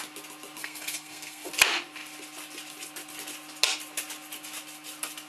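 Hand brush sweeping sawdust off a sawn burl slab and the saw table: repeated scratchy strokes, with a sharp knock about one and a half seconds in and another about three and a half seconds in, over a steady low hum.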